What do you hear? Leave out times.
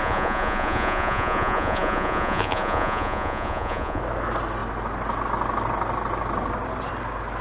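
Scania truck's diesel engine running steadily.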